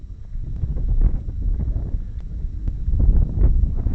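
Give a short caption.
Wind buffeting a body-worn camera's microphone as a low rumble, with irregular footsteps and knocks on the riveted steel girder of an old railway bridge.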